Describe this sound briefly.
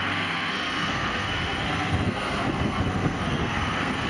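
Jet aircraft engine noise on an airport apron: a steady roar with a high whine.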